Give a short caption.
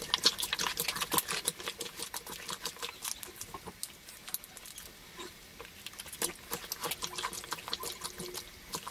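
Hands working raw chicken wings with seasoning and barbecue marinade in a plastic bowl: wet, sticky clicking and squelching of the meat.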